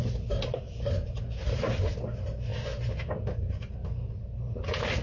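A paper picture book being handled and its page turned: a rustle at the start, a few light taps through the middle, and a cluster of rustling and knocks near the end. A steady low hum lies under it.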